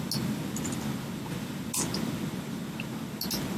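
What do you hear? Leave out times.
A few faint, scattered clicks from a computer keyboard and mouse as lines of code are copied and pasted, over quiet room tone.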